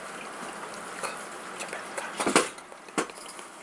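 Several short clicks and smacks over a steady hiss, the loudest a little past halfway, a few more following near the end.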